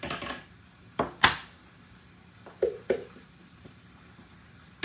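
Plastic parts of a manual food chopper and a spatula clacking and knocking as chopped carrots are scraped off the blade: a handful of separate sharp knocks, the loudest about one and a half seconds in.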